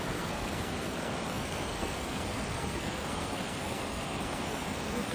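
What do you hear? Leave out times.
Steady, loud rush of a large waterfall heard from close by at its brink.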